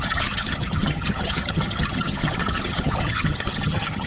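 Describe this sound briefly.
Water trickling and splashing.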